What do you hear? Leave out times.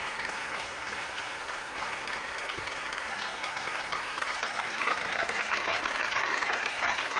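Theatre audience applauding at a curtain call.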